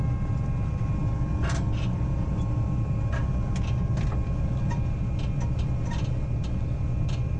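John Deere 9500 combine's diesel engine running steadily, heard from inside the cab as the combine backs up: a loud low rumble with faint steady whines, and a few light clicks and knocks.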